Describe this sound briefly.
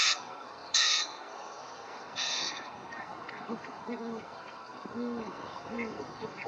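Great horned owls at the nest.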